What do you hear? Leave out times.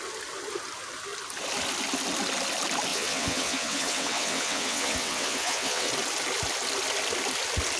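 Shallow rocky stream trickling and splashing over stones in a steady rush of water.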